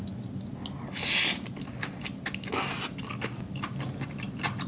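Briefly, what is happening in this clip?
A person eating noodles and broth close to the microphone, with wet chewing and small mouth clicks throughout. There are two short slurps.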